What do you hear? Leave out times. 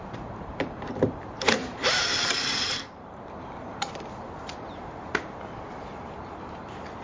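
A screwdriver bit working at a small plastic cover on a car's door trim panel.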